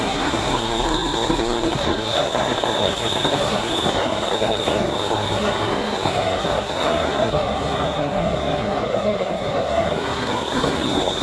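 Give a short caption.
Racing motorcycle engine at race pace, its note rising and falling continuously as it accelerates and slows, with quick steps in pitch at gear changes. A steady high whine sits over it.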